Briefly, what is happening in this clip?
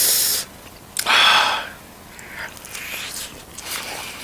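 A man's sharp, hissing breaths drawn in and blown out through the mouth, four of them.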